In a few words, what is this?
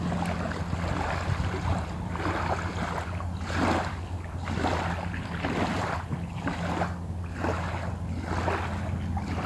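waves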